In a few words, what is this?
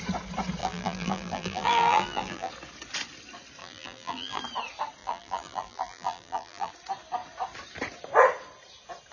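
chicken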